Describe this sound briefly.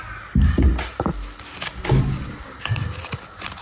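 Kraft-paper blind bags being handled, squeezed and torn open.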